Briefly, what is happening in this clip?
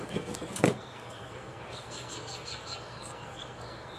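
Electrical tape and a wiring harness being handled as a soldered splice is taped: light rustling and clicks.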